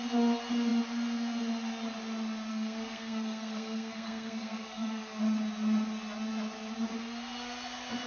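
Handheld electric orbital sander running steadily against a wooden board, a steady motor hum whose pitch shifts slightly near the end.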